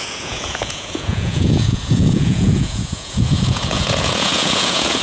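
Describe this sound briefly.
A Weco Flitze Feuerstein mini volcano, a small category 1 firework fountain, hissing steadily as it sprays sparks.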